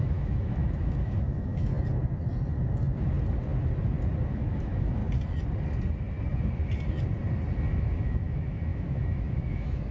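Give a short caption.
Steady low rumble of a Shinkansen bullet train running at speed, heard from inside the carriage.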